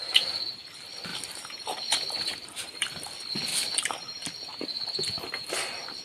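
Soft chewing and lip-smacking of people eating with their hands, a few wet smacks spread through, over a steady high-pitched trilling of insects that breaks into short runs.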